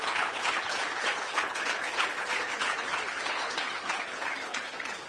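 Audience applauding, a dense steady clatter of many hands clapping that begins to thin out near the end.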